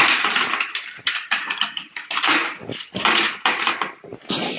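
Footsteps of sneakers walking on a dusty tiled floor, a quick run of uneven steps with a scuff at each one.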